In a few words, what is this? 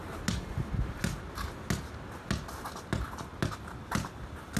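basketball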